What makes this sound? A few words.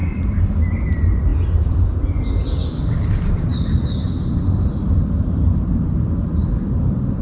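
footsteps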